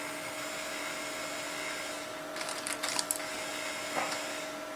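Steady electrical hum with an even hiss behind it, with a few brief rustles and clicks about two and a half to four seconds in as the camera is handled and moved.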